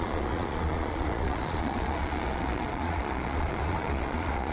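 Steady low outdoor rumble with a faint hiss and no distinct event.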